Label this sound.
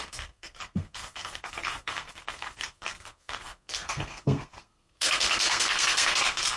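spray can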